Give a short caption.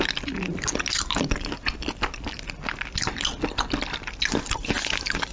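Close-miked chewing of a bite of hagfish-skin jelly: a steady run of irregular, sharp mouth clicks as the rubbery jelly is worked between the teeth.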